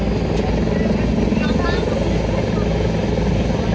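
A turboprop aircraft engine running steadily, heard as a continuous low drone with several held low hums.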